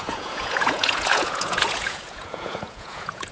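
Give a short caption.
Water splashing and sloshing at the surface as a small hooked grayling thrashes on a spinning line.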